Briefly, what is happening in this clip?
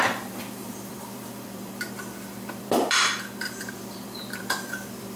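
Metal tools and small engine parts clinking and clanking against each other and the bench.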